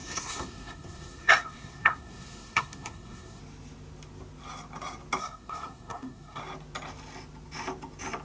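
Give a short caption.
Small metal cleat clamps being handled and screwed down onto a cello top: scattered light metallic clicks and clinks, a few sharper, in two busy stretches.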